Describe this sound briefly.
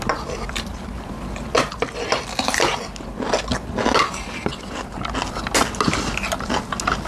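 Eating at close range: chewing and mouth sounds mixed with a metal spoon clinking and scraping on ceramic plates, many short sharp clicks throughout.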